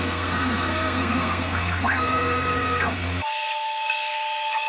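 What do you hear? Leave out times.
Super Prolight 1000 CNC mill's spindle cutting aluminium with an end mill: a steady machining hum and whine.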